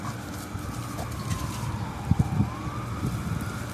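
An emergency-vehicle siren wailing, its pitch sliding slowly down and then back up, over a steady low rumble. A few low thumps come just past halfway.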